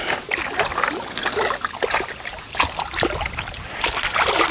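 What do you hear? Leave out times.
A hooked largemouth bass thrashing at the surface of the water during the fight, giving irregular splashes and sloshes that come in a quick, uneven series.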